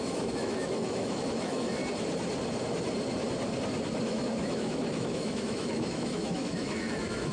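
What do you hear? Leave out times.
Narrow-gauge steam train running along the track, heard from an open carriage: a steady, loud noise of wheels and carriages on the rails.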